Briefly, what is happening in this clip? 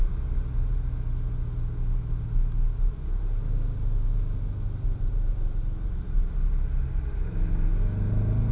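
2017 Dodge Charger R/T's 5.7-litre Hemi V8 on its stock factory exhaust, running at a steady low cruising note, heard from inside the cabin.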